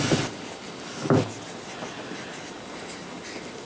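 Dry-erase marker writing on a small whiteboard: a short scribble at the start, then a single sharp tap about a second in.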